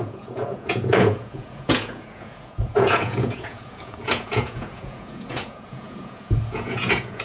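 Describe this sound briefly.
K'nex plastic rods and connectors clicking together as they are snapped into place by hand, in irregular clusters of sharp clicks with short pauses between.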